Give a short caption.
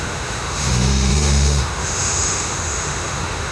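Weimaraner snoring in deep sleep.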